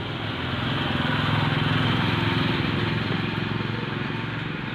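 A motorbike engine passing by, growing louder to a peak about one and a half seconds in and then slowly fading away.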